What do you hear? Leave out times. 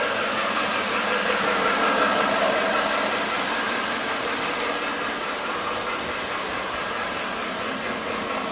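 Several Lionel O-gauge toy trains running on tubular track: a steady rumbling clatter of wheels and motors.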